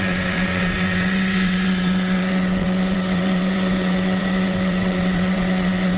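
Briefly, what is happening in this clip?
A 1991 Johnson 9.9 hp two-cylinder two-stroke outboard running steadily at speed, pushing a small aluminium boat, with water rushing along the hull.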